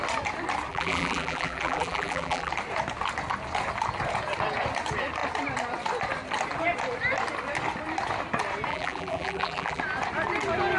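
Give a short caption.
Hooves of several ridden horses clip-clopping on an asphalt road at a walk: many overlapping hoofbeats throughout, with people talking alongside.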